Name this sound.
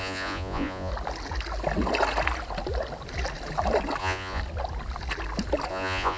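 kayak paddle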